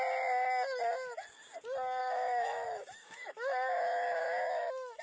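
A young child crying hard: three long drawn-out cries, each held about a second, with shorter broken cries between them.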